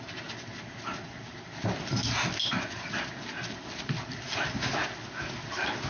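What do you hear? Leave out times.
Two small terriers, a West Highland white terrier and a Westie–schnauzer cross, play-wrestling: scuffling with growls in irregular bursts.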